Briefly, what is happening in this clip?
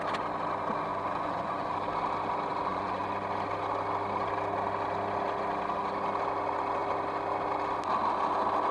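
Mini lathe running, its motor and gear train making a steady hum with several constant tones while the tool cuts the metal workpiece.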